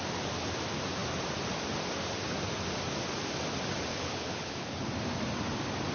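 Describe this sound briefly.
Mountain stream water flowing loudly and steadily, an even hiss with a few brief dips in level.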